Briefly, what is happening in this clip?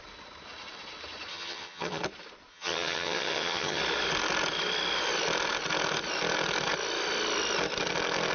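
Cordless drill boring through thick wood with a long bit, after a few short starts, the motor whine wavering as it labours under load.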